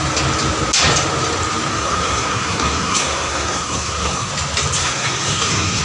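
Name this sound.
background noise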